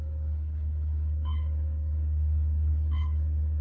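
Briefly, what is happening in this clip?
Otis Series 1 traction elevator car in motion, a steady low rumble in the cab.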